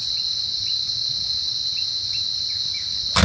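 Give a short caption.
Crickets chirring in a steady, continuous high-pitched chorus.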